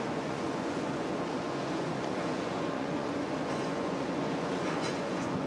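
Steady drone of a cargo ship's engine with water rushing along the hull, and a few faint clicks about three and a half and four and a half seconds in.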